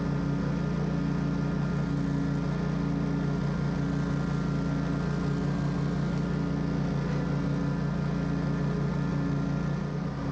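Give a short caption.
Commercial lawn mower's engine running steadily at working speed with the blades cutting grass.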